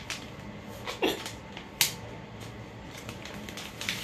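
Pack of makeup wipes being handled and opened: a few light clicks and rustles, with one sharp click about two seconds in.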